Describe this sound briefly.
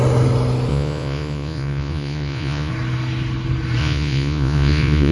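International 5488 tractor's turbocharged six-cylinder diesel running steadily under load while it powers a New Holland BB940 3x3 big square baler through the PTO.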